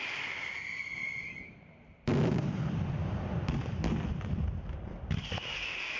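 Daytime fireworks battery in the San Severo style: a high, steady whistling with crackle, then a sudden loud blast about one and a half seconds in that opens a dense, rolling barrage of bangs and crackle, with the whistling coming back near the end.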